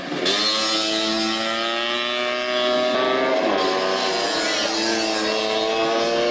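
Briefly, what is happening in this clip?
Modified two-stroke Vespa scooter engines racing, often several at once, running hard with their pitch repeatedly rising and falling as the riders accelerate and ease off. The sound changes abruptly a few times as one shot cuts to the next.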